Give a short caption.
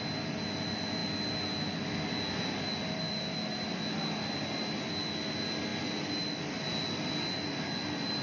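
Twin-screw extruder corn puff production line running: a loud, continuous machine noise with a steady high whine.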